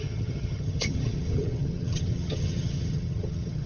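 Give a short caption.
A steady low hum and rumble.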